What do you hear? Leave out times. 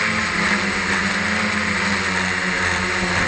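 An octocopter's eight electric motors and propellers buzzing steadily, heard from a camera mounted on its frame, with their pitches wobbling slightly as the motor speeds adjust.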